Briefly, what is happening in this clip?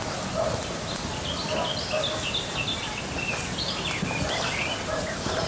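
Small birds chirping, with many short high calls repeated through the quiet background.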